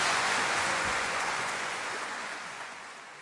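Audience applause, a dense even clapping that fades out steadily toward the end.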